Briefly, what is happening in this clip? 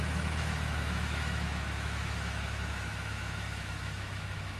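Diesel engines of a grain dump truck and a New Holland tractor pulling a trailer, driving across a stubble field.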